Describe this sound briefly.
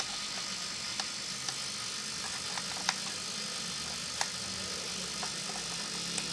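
Scattered light clicks and taps of a hand handling the plastic battery holder inside an old Philips radio.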